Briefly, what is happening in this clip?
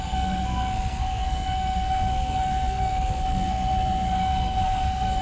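Diesel-electric locomotive engine rumbling steadily as it hauls a passenger train slowly past, with a steady high tone held throughout.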